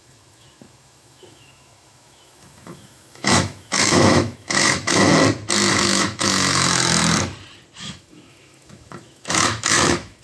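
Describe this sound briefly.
Power drill driving screws into the wooden framing of a lean-to, in four spells.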